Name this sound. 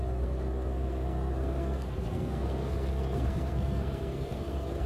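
outboard motor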